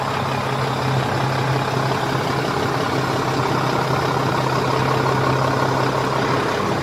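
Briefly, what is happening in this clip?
Heavy diesel truck engine idling steadily.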